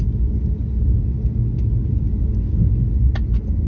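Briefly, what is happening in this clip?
Airliner cabin noise during the ground roll after landing: a steady low rumble of engines and wheels on the concrete, with a constant hum and occasional light clicks.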